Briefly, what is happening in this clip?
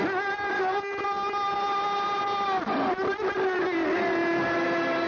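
A man singing Kurdish maqam, holding long sustained notes and breaking them with short ornamented bends before settling on the next note, with violins and frame drum behind.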